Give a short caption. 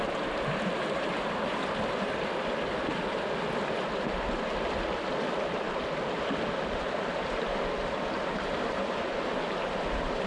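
Conejos River running steadily over shallow riffles and rocks: an even rushing of water.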